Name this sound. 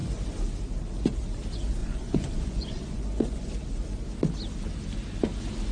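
thud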